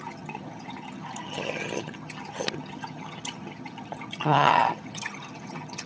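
Metal spoon scooping soup and lightly clinking against a bowl, with one short loud slurp of hot soup from the spoon about four and a half seconds in.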